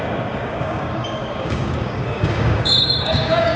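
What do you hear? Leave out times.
Live basketball game in an echoing gym: a ball dribbling on the hardwood court, with players and spectators calling out throughout.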